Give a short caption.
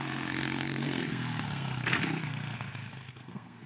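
Honda CRF150F dirt bike's four-stroke single-cylinder engine revving up and down as it is ridden, its pitch rising and falling again and again, with a few sharp clacks along the way.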